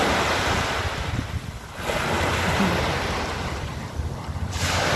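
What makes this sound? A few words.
sea waves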